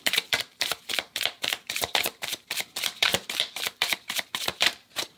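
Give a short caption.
A tarot deck being shuffled by hand.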